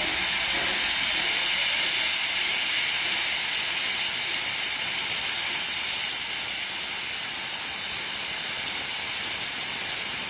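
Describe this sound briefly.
NSW 32 class steam locomotive 3265 venting steam in a loud, steady hiss that runs on without a break.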